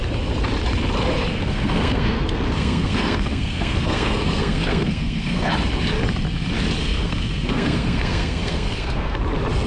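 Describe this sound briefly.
2021 Specialized Status 160 mountain bike descending a dirt trail at speed: wind rushing over the GoPro microphone and tyre noise on dirt, with the bike knocking and rattling over bumps.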